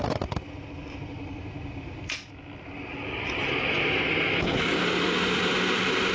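A few clicks from handling the wiring and switch, then a sharp switch click about two seconds in. The 12-volt DC cooling fan of a homemade kitchen chimney spins up, its whooshing hum rising over a second or so and then running steadily.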